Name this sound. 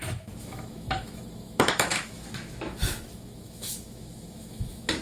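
coping saw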